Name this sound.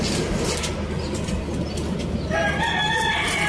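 rooster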